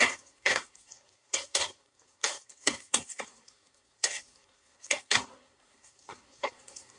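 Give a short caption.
Kitchen tongs clicking and tapping against a frying pan at irregular intervals as pieces of fried fish are turned in the sauce.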